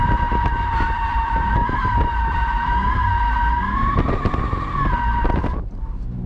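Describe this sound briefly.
Car tyres squealing in three long, wavering screeches as the car slides through corners.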